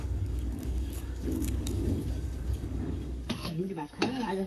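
Raw sugarcane being bitten and chewed, with faint crunches over a low steady hum.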